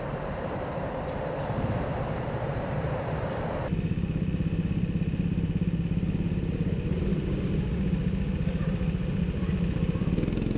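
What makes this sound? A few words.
go-kart engine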